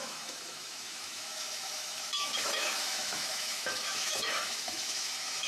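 Potatoes and peas sizzling as they fry in a pot, stirred and scraped with a spatula: a steady hiss at first, then several sharp scraping strokes from about two seconds in.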